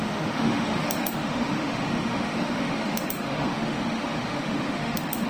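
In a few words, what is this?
background noise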